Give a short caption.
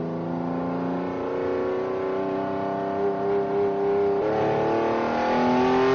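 Car engine accelerating hard, its pitch climbing slowly.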